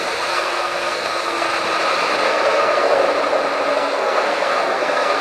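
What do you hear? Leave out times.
Sport motorcycle at track speed heard from a camera mounted on the bike.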